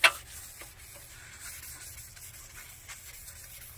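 A cloth rubbing over a polished chrome bumper, a faint rubbing, with two sharp clicks a quarter of a second apart right at the start.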